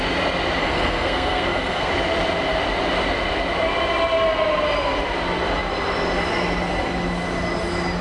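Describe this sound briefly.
São Paulo Metro Line 2 train standing at the platform, its onboard equipment running with a steady low hum and steady high whining tones.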